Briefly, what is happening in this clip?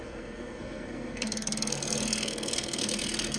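Wood lathe spinning a pecan bowl blank at around 1,000 rpm with a steady hum, broken by three spells of a bowl gouge cutting into the spinning wood.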